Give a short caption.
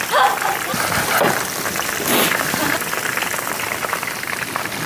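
A few light clicks and taps of knife and utensils on plates and a wooden cutting board.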